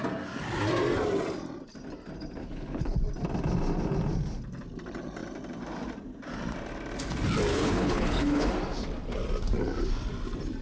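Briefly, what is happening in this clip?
Low growls and heavy breaths of the Indominus rex, a giant film dinosaur, at very close range, coming in several swells.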